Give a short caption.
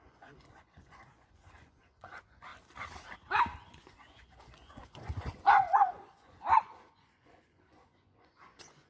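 Two dogs play-fighting, a boxer and a fawn dog, with short sharp barks.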